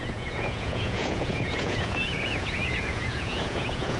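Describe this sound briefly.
Outdoor ambience full of many small birds chirping, with a few sharp clicks or knocks now and then.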